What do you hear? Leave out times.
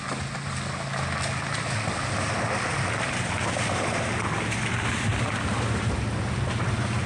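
A small motorcycle engine runs close by.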